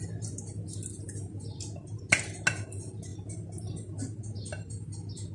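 Marinated chicken leg pieces in a thick, wet marinade sliding out of a ceramic bowl into a nonstick frying pan: faint soft ticks and slithering, with two sharp clicks about two and a half seconds in, over a steady low hum.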